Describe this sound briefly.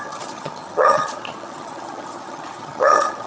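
Dog barking as it plays with a basketball.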